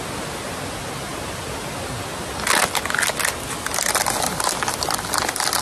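Steady rushing of a waterfall. From about halfway a rapid, irregular run of sharp crackles and clicks sets in over it and is the loudest sound.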